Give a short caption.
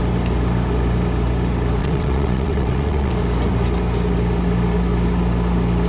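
Steady hum of a rolled-ice-cream cold plate's refrigeration compressor.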